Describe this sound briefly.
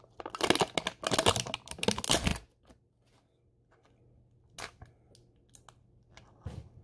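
Plastic wrapping being peeled and torn off a Mini Brands capsule ball, in irregular bursts of crinkling and tearing with quiet gaps and small clicks between.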